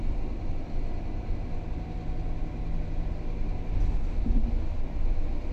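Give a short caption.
Scania K320UB bus's rear-mounted five-cylinder diesel running under way, heard from the back seats inside the cabin: a steady engine hum and road noise, with the engine note rising and falling several times as the bus accelerates and changes gear.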